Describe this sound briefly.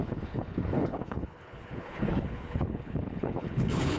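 Wind buffeting the microphone.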